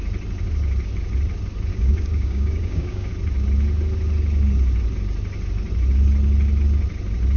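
Off-road 4x4's engine revving in repeated surges under load as it crawls up a steep climb over large rocks.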